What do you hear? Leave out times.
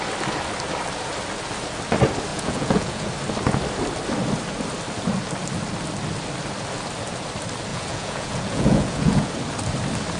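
Thunderstorm: rolling thunder over a steady hiss of rain.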